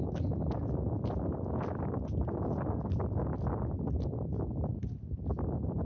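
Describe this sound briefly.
Wind buffeting the microphone, a loud continuous low rumble.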